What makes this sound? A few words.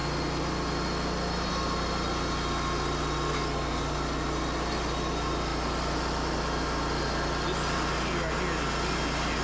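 mower engine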